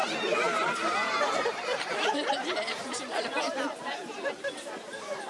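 Several voices chattering over one another, with no single speaker standing out.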